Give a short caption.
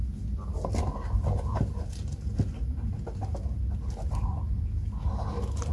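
Hands handling a foam shoe insole and a card insert over a sneaker in a cardboard shoebox: soft rustling, scraping and light taps that come in two short spells, over a low steady hum.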